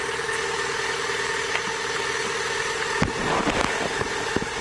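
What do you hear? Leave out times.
Motorcycle engine idling steadily.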